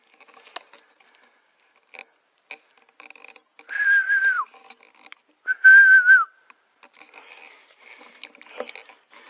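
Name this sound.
whistle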